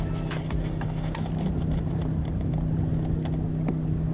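Steady electric hum, most likely the bass boat's bow-mounted trolling motor, with a few sharp clicks, the loudest about one and a half seconds in, as a bass is reeled in on a baitcasting reel.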